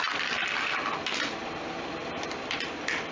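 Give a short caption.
A car tyre rolling onto a hard white plastic container and crushing it.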